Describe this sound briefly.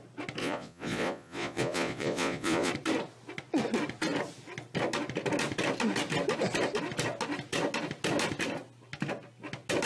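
A plastic cat flap clattering with many quick, irregular knocks, with short animal cries between them.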